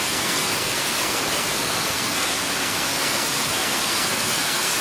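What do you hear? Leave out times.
Steady, even hiss of heavy rain.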